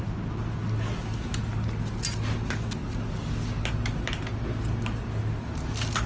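Bull terrier puppies moving about close by and at a bowl of kibble: scattered light clicks and taps, one a little louder about two seconds in, over a steady low hum.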